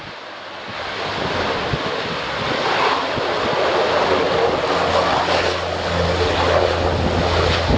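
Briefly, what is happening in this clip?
A CASA CN-235's twin turboprop engines and propellers running on the landing roll after touchdown.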